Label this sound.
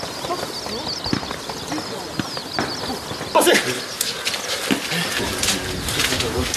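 gunfire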